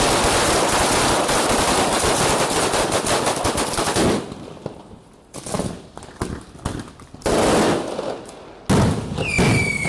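Mascletà firecrackers: a dense, continuous rattle of ground-level firecracker strings for about five seconds, then scattered loud bangs of aerial firecrackers. Near the end comes a whistling firework with a slowly falling whistle.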